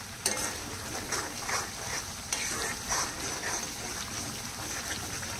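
Green masala paste frying in oil in a pan, sizzling steadily while a spoon keeps stirring and scraping through it. The masala is being fried down to cook out its rawness before the keema goes in. It opens with a sharp metallic clink.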